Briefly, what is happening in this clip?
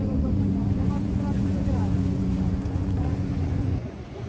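Wind buffeting the microphone over the running engine and water noise of a lake passenger ferry.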